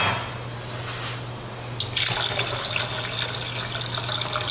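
Homemade chicken stock poured from a glass canning jar into a pot of soup: a steady liquid splashing that starts about two seconds in, just after a small click.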